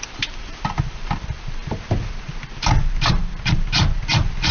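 Scattered light clicks, then from about three seconds in a run of sharp knocks, roughly three a second, as a hand tool works a gear-shift cable into a short shifter's cable mount.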